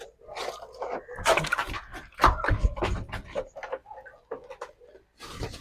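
Knocks and scrapes of a blue plastic water drum being carried and set down on concrete, with a few heavier thuds about two and a half to three seconds in.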